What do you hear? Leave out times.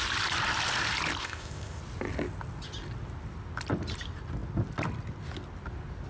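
Water splashing and sloshing in a plastic basin as peeled sweet potatoes are washed by hand, with scattered short splashes and knocks of the tubers.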